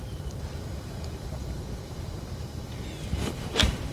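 Golf wedge striking a ball on a fairway: one sharp, crisp impact near the end, after quiet outdoor background.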